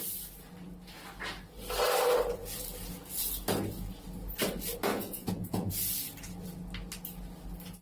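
A gloved hand pressing and sliding a ceramic wall tile into tile adhesive, rubbing against the wall, with several light knocks as the tile is tapped and set. Most of the knocks come in the second half.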